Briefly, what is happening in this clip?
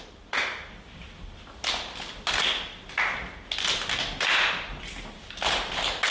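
A stage ensemble beating out body percussion together.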